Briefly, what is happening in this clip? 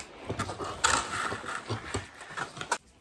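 Eating sounds close to the microphone: irregular chewing and mouth noises, with crinkles and taps of cardboard pizza boxes being handled.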